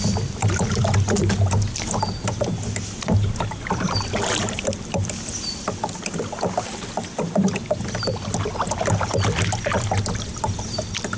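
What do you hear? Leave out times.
Knocks, taps and rattles on a plastic pedal kayak's hull and fittings as the angler shifts about and stands up, over a low rumble.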